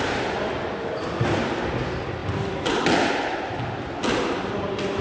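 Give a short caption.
Squash rally: the ball struck by rackets and smacking off the court walls in sharp, irregular thuds that echo around the court, with short high squeaks of shoes on the court floor between shots.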